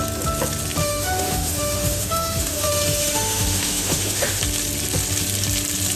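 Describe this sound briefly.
Chopped vegetables sizzling in hot oil in an aluminium saucepan, stirred with a black plastic ladle-spoon that knocks against the pan now and then.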